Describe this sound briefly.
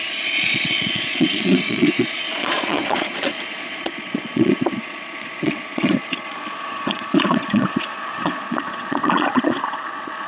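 A boat's motor heard underwater: a steady whine of several tones, with irregular knocks and clicks from the water and the camera housing.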